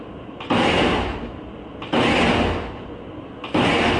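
Ninja countertop blender pulsed three times, about a second and a half apart, chopping hot cooked figs and lemons. Each pulse starts abruptly and dies away as the motor spins down.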